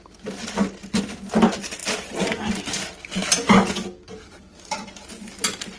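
Hands rummaging inside a painted steel battery case among loose metal parts and plastic packing: irregular metallic clinks, knocks and rattles, with the sharpest knock a little under four seconds in.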